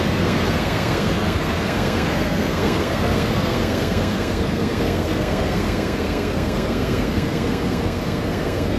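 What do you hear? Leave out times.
Passenger ferry under way: a steady rush of churning propeller wake water over the continuous low hum of its engines.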